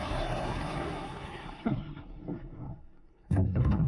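Electric drill spinning a bit through a pre-drilled hole in a wooden brace against the van's metal wall to mark it. The motor whine falls in pitch and stops about a second in. A few light knocks follow, then a louder burst of handling noise near the end as the drill and board are put down.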